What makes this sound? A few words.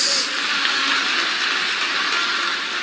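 applause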